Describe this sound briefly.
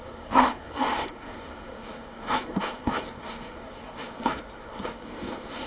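Wooden pencil drawing on a sheet of paper.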